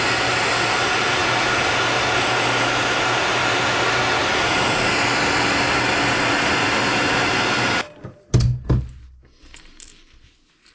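Hair dryer blowing steadily to dry fresh airbrush paint on a crankbait, switched off abruptly about seven and a half seconds in, followed by a couple of knocks.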